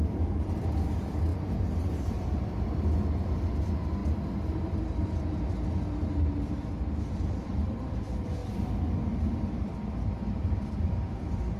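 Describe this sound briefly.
MTR M-Train electric multiple unit running through a tunnel, heard from inside the passenger car: a continuous rumble of wheels and running gear.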